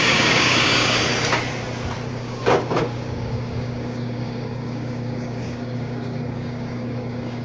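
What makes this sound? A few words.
hot-air blower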